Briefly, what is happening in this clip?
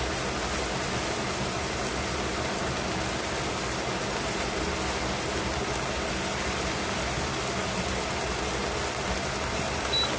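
Pork chops sizzling steadily in hot oil in a stainless steel frying pan.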